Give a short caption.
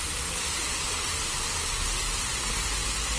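Fountain jets spraying and splashing into a stone basin: a steady rushing hiss.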